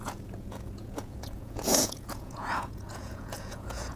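Close-up chewing of a mouthful of crushed dry Wai Wai instant noodles with lettuce: irregular crisp crunches, the loudest about halfway through.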